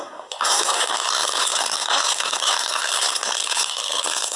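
A plastic sweets packet being scrunched and crumpled in both hands. It gives a continuous dense crinkling that starts about half a second in.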